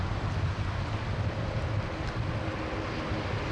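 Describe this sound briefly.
Lakeshore ambience of wind buffeting the microphone and water, over a steady low motor hum.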